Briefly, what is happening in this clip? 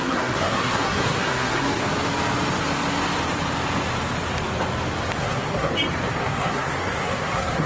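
Heavy diesel engines of a dump truck and earthmoving machines running steadily, a deep, even drone that hardly changes.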